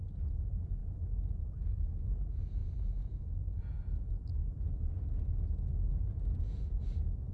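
Steady low road and engine rumble inside the cabin of a moving Citroën C5 Tourer, with a man sniffing the air a few times as he checks for a musty smell from the vents.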